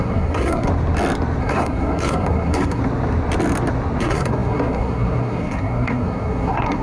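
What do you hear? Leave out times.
Socket ratchet with an 8 mm socket clicking in short bursts as the dust-cover bolts are backed out, with a few single sharp metal clicks in between.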